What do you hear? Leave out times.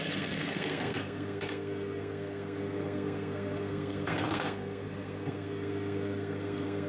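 Silk fabric rustling and a few light handling knocks as a stitched top is pulled out of an industrial sewing machine and turned over, over a steady hum.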